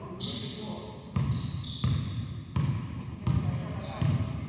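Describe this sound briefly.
A basketball bouncing on a hardwood gym floor during play, repeated thuds, among the voices of players, all echoing in a large gym hall.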